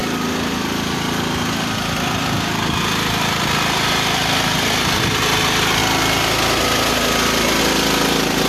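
Engine of a heavy-haul modular trailer's hydraulic power pack running steadily, growing a little louder about halfway through.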